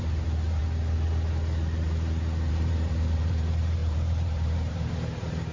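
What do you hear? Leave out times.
Cessna 172's piston engine and propeller droning steadily, heard from inside the cabin as the plane rolls along the runway.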